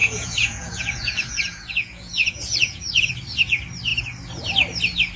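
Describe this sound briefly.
A bird chirping without pause.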